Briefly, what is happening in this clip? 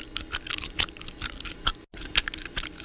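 Crunching and gnawing of a man chewing on a bone.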